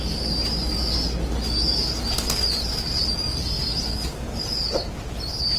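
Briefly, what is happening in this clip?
Domestic pigeons moving about a water bowl, with wings flapping and short bird calls. A continuous high, wavering twitter runs throughout over a low steady hum.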